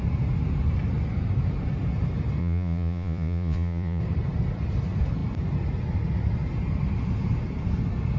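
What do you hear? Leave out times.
Steady low rumble of a car driving, heard from inside the cabin.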